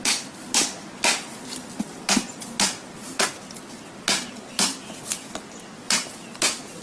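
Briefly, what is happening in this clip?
A steel chopping knife biting repeatedly into a green bamboo stalk laid on a wooden chopping stump.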